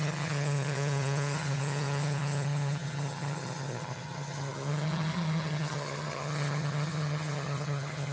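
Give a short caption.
Case IH pro-stock pulling tractor's diesel engine pulling flat out under heavy load as it drags the weight-transfer sled.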